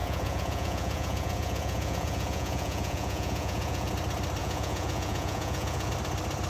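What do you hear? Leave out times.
1970 Volkswagen Beetle's air-cooled flat-four engine idling steadily.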